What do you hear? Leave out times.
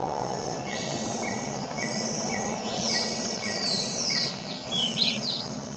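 Tropical rainforest birds calling.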